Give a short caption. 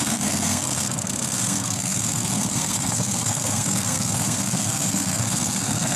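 A multi-engine, supercharged piston modified tractor idling with a low, even rumble.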